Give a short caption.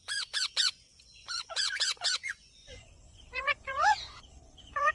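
Rose-ringed (Indian ringneck) parakeets squawking. Quick runs of shrill calls come first.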